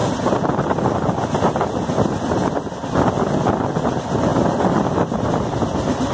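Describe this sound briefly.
Rushing wind on the microphone over the steady running noise of a passenger train's coaches rolling along the rails at speed, the level wavering with the gusts.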